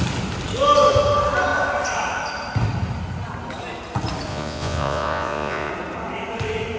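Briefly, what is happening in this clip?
Volleyball being struck by hands and forearms during a rally, a series of sharp slaps and thuds that echo in a large gym hall, amid players' shouts and calls.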